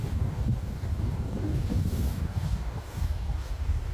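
Wind buffeting the microphone, an uneven low rumble that rises and falls in gusts.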